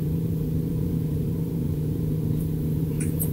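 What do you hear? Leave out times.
Steady low hum in a truck cab.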